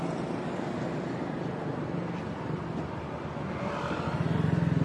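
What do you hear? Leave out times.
Roadside traffic noise.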